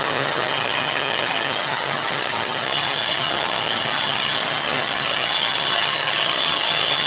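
Passenger coaches of a Bangladesh Railway intercity express train rolling past alongside the platform: a steady rumble of wheels on rail, with faint high-pitched tones coming and going.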